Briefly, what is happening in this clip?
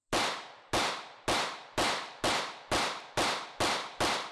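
CZ 75 P-01 9mm pistol firing two strings of about fourteen shots each.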